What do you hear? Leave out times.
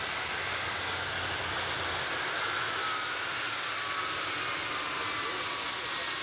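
Handley Page Victor's four Rolls-Royce Conway turbofan engines running as the bomber taxis.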